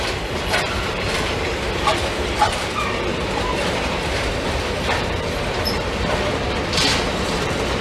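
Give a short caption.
Norfolk Southern track-repair work train's flatcars rolling past.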